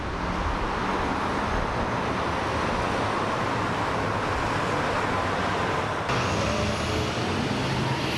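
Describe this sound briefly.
Steady road traffic: cars and other vehicles running past, a continuous engine and tyre rumble.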